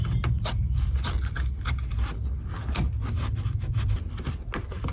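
Fingers working a plastic drain valve under a BMW 4 Series convertible that is clogged with gunk: a run of small, irregular clicks and scraping. There is a sharper click about three seconds in and another near the end, over a low steady rumble.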